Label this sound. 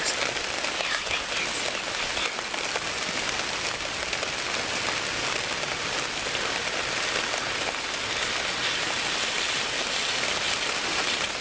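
rain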